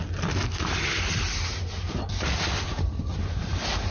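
A hook-and-loop (Velcro) strap ripping, with seat-cover fabric rustling, as the cover's hook Velcro is pulled and pressed onto the carpet under the seat. There are two rasping stretches, a longer one in the first half and a short one about two and a half seconds in.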